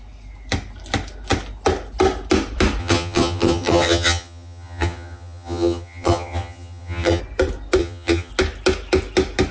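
Kitchen knife cutting through a gratin in a stainless steel pan, the blade clicking against the metal pan bottom with each stroke, about three or four a second. The strokes come in two runs with a short pause between.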